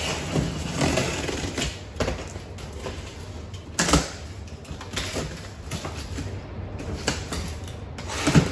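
A blade slicing along the packing tape on top of a large cardboard box, with a scratchy scraping and many small clicks. There is a louder knock against the cardboard a little past three and a half seconds in and another near the end.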